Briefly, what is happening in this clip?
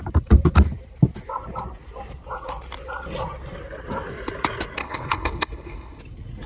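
Metal parts of a hand drill being handled during reassembly: scattered clicks and knocks as the frame, bevel gears and spindle are fitted together and set against the workbench.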